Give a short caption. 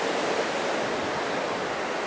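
Surf washing steadily onto a beach, with a few short sharp knocks cutting through it.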